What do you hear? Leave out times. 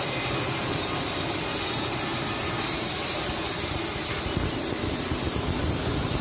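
Carpathian SM 110 band sawmill, driven by an 11 kW electric motor, running with its band blade cutting through a squared log. The noise is steady and loud, with a strong high-pitched hiss.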